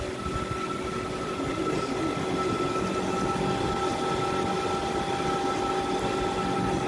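Single-phase electric pump of an electroplating cartridge filter running steadily: a constant motor hum with a high whine over a rough low noise.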